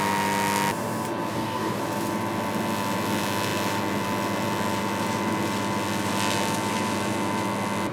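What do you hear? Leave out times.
Light scratching of a scribe on sheet steel.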